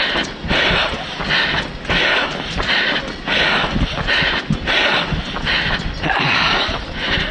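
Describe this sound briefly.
A runner's breathing and footfalls, close to a body-worn camera, in a steady rhythm while running, with rumbling wind noise on the microphone underneath.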